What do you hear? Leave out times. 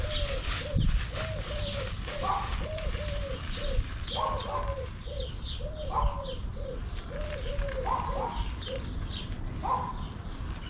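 Wild birds calling.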